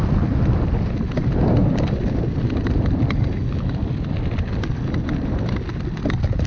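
Mountain bike rolling fast down a rocky dirt trail: a steady rumble of knobby tyres and wind on the microphone, with scattered clicks and rattles from gravel and the bike that come thicker near the end.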